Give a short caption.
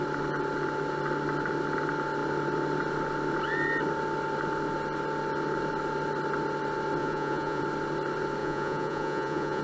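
Mercury 75 hp four-stroke outboard pushing a RIB at speed: a steady engine whine at a constant pitch over hull and spray noise.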